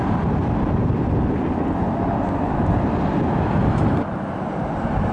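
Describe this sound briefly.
Street traffic.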